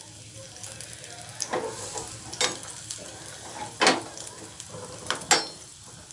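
Raisins frying lightly in ghee in a small stainless-steel pan, with a soft, steady sizzle as they puff up. A steel spoon stirring them clinks and scrapes against the pan about six times.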